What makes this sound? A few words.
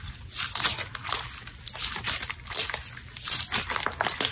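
slime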